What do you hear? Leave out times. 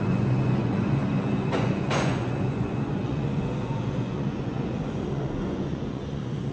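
New York City Subway R142-series train running in the station with a steady rumble and a low, even hum.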